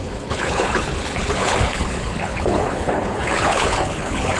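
Small water sounds lapping around an inflatable paddle board, with wind on the microphone and a few faint knocks and rustles from handling fishing tackle.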